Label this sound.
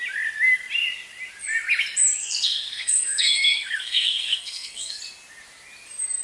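bird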